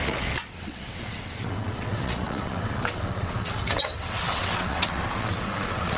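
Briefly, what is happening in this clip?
Passenger ferry's diesel engine running steadily under way, a loud low hum with rushing noise over it.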